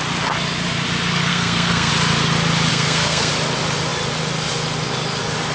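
A vehicle passing nearby: a low engine hum with road noise that swells over a couple of seconds and then fades. A single short click comes about half a second in.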